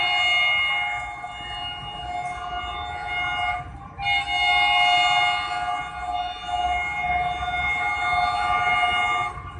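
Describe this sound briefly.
HGMU-30 diesel locomotive sounding its multi-tone horn in four blasts.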